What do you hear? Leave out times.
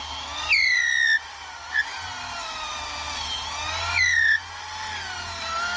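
Power drill running under load, boring into a wooden 4x4 gate post.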